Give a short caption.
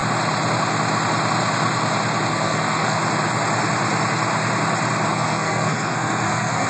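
Fire engine's diesel engine running steadily, a low hum under an even rush of noise.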